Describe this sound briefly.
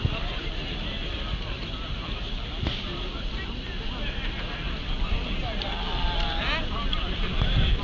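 Indistinct chatter of several voices nearby.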